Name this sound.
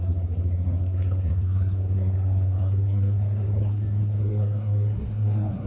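boat engine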